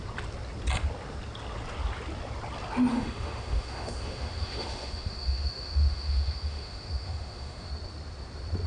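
Sea water lapping and trickling against a breakwater, under a low rumble. There is a sharp click about half a second in, and a faint steady high-pitched tone comes in about three seconds in.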